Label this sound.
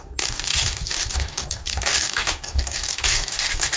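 foil wrapper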